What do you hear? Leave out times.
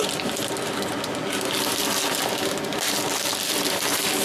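Thin white protective wrapping crinkling and rustling as it is handled and pulled off an LED light panel.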